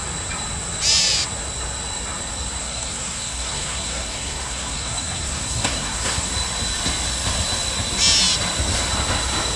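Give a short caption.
Insects drone steadily at a high pitch.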